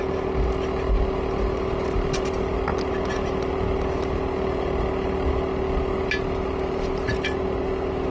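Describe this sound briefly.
A steady background hum with a few light clicks and taps now and then, from small parts and a soldering iron handled on a metal work surface.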